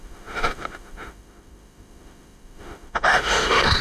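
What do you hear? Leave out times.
Boots scuffing and crunching on loose, dry dirt in short irregular bursts.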